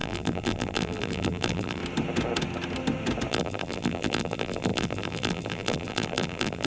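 Rapid, irregular clicks, several a second, over a low steady drone.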